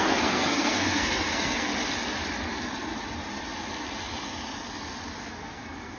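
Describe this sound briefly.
A car passing on a wet road.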